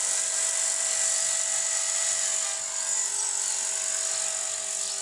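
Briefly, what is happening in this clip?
Align T-Rex 450 electric RC helicopter in flight, its motor and rotor giving a steady high whine.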